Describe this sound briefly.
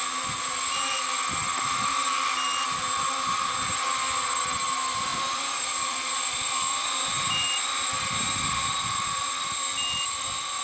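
Homebuilt quadcopter's four brushless motors and three-bladed props running with a steady whine.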